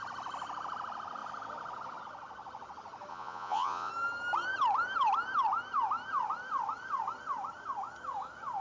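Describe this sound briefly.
Police escort siren. It starts as a steady, fast-warbling tone.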